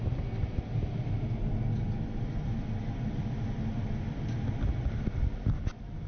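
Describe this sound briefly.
Combine harvester running while cutting soybeans: a steady, loud low drone of engine and machinery, with a few sharp clicks, heard from inside the cab.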